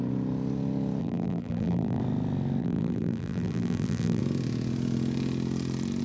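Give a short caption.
Vintage motocross motorcycle engines revving hard on a dirt track, their pitch rising and falling as the riders open and close the throttle, with more than one engine heard at once.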